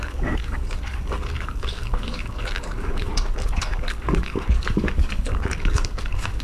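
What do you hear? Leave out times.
Close-miked chewing and lip-smacking of two people eating chicken biryani by hand: a dense, irregular run of wet mouth clicks.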